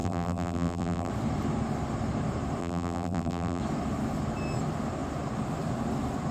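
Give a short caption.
Steady low machine drone with a constant hum, unchanging throughout.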